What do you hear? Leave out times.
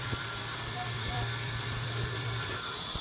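Sawmill band saw running steadily: a constant high hiss over a low motor hum.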